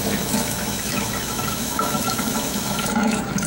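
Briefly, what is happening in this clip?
Metal tools and parts clinking and knocking in a stainless steel kitchen sink during a repair of the leaking sink.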